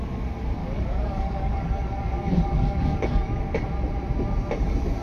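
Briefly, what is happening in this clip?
Train running past, its wheels clicking irregularly over rail joints under a steady rumble.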